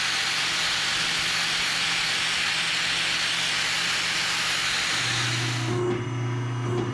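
Angle grinder running with its disc against the edge of a stainless steel tag, a loud steady grinding hiss over the motor's hum, deburring and smoothing the plasma-cut edges. The hiss stops abruptly about five and a half seconds in, leaving a steady low hum.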